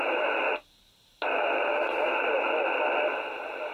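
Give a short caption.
Shortwave receiver's SSB audio between transmissions: a steady hiss of HF band noise, cut off by the receiver's audio passband top and bottom.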